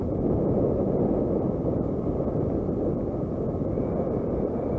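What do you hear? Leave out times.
Wind buffeting the microphone of a camera riding on a mountain bike descending a dirt singletrack: a steady, loud rushing noise mixed with the tyres rolling over the dirt.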